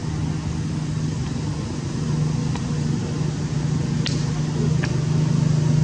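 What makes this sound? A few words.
motor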